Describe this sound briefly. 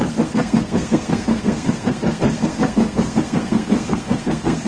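Steam locomotive running.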